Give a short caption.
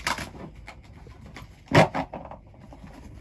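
A few sharp, irregular knocks and handling noises.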